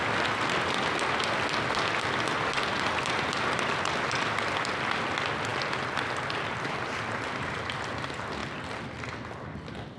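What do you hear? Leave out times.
Sustained applause from a large audience, starting abruptly and holding steady.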